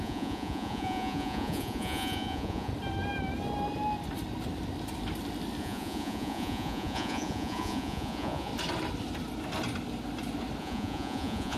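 JCB 3DX backhoe loader's diesel engine running steadily under load as the backhoe digs soil. A few short wavering high tones sound in the first few seconds, and several brief knocks come later.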